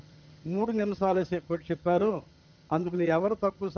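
A man's voice speaking in two phrases, with a steady low electrical hum underneath that is heard on its own in the short pauses near the start and about two and a half seconds in.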